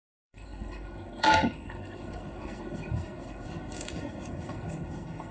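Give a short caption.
Crisp fried puri shells cracking.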